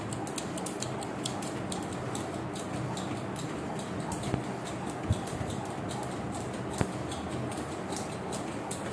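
Thin speed jump rope ticking against the floor in a quick, even rhythm as it is turned for fast speed skipping, with a couple of louder knocks around the middle.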